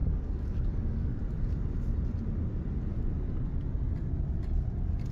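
Inside a car's cabin while driving slowly: a low, steady rumble of engine and road noise, louder for the first half-second.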